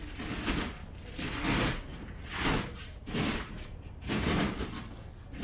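Heavy vinyl of a deflating inflatable bounce house rustling and whooshing as it shifts and pushes out air, in six separate swishes about once a second.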